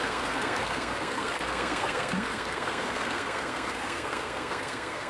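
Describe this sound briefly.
Steady rushing noise like running water, fading slowly.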